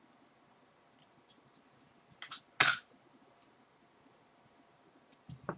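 Small clicks and handling noises while pipe smoking, with one short, sharp hiss about two and a half seconds in, the loudest sound, and a dull low knock near the end.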